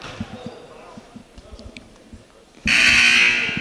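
A gym scoreboard horn sounding once, a loud buzzy blast of about a second near the end, dying away in the hall's echo. Before it there are only faint court sounds.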